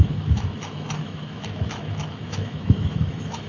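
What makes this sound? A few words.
ticking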